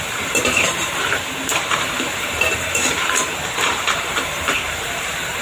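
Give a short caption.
Nimki dough pieces deep-frying slowly in oil in a metal wok, a steady soft sizzle, with scattered light clinks as a perforated metal skimmer stirs and turns them.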